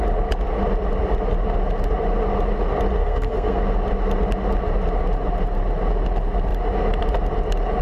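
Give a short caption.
Steady wind and road noise on a camera carried by a road bike rolling along asphalt: an even, constant rush with no changes.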